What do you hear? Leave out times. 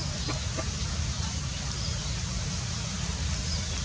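Low, steady background noise with a few faint, short high chirps scattered through it.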